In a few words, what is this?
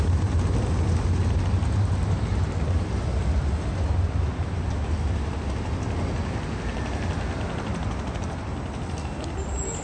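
vehicle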